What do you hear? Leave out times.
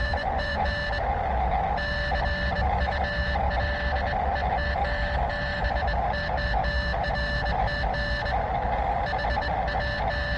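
Receiver audio from a small portable HF ham transceiver's speaker: steady whistling tones with rapid, irregular on-off beeping over them, with no voice.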